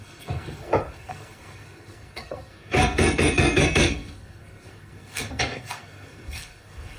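A quick run of about six sharp kitchen knocks, like cookware clattering, about two and a half seconds in, followed by a few fainter single knocks.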